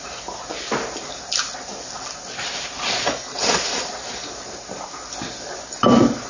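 Soft, wet clicks of roast chicken being pulled apart by hand, a short paper-napkin rustle, then a knock of a plastic spoon against a ceramic bowl about five and a half seconds in, the loudest sound, with a smaller knock a second later.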